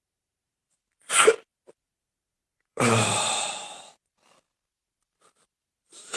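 A man's long voiced sigh about three seconds in, fading away over about a second, with short breaths before and after it.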